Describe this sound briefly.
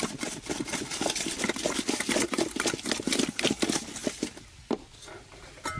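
Fried chicken drumsticks shaken inside a covered aluminium pot.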